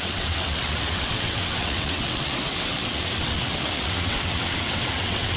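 Sea waves washing and breaking over the rocks below a seawall: a steady surf noise, with a low rumble of wind on the microphone.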